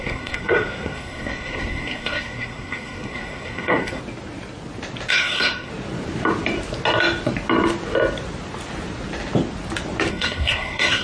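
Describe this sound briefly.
Metal spoons clinking and scraping against ceramic plates as two people eat rice, in scattered short clicks.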